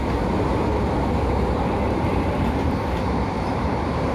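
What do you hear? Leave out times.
Cabin noise of an MTR Tung Chung line A-train (Adtranz-CAF electric multiple unit) on the move: a steady rumble of wheels on rail and running gear.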